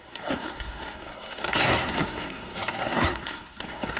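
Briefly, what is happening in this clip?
Crisp cabbage leaves and stalks snapping and crunching as they are cut and broken off.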